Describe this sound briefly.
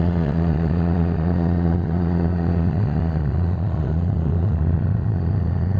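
TVS Ntorq 125 scooter's single-cylinder engine running steadily at low cruising speed, with wind rushing over the microphone.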